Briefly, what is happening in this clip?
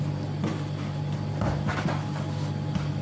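Hands twisting and pressing strands of sweet yeast dough on a countertop, with a few scattered short taps and knocks over a steady low hum.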